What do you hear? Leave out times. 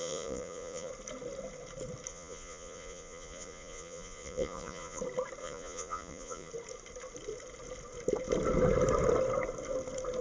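Scuba regulator underwater.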